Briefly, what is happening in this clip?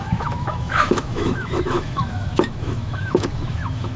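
A cleaver chopping cooked chicken parts on a cutting board.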